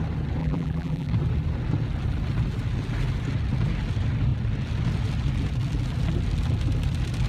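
Steady road noise heard from inside a moving car on rain-soaked pavement: a constant low rumble of engine and tyres with a fainter hiss of wet spray and rain.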